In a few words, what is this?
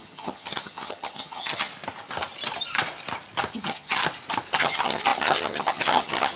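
horse hooves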